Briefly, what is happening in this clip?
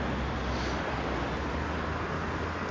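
Steady outdoor background noise of road traffic, with faint murmuring voices.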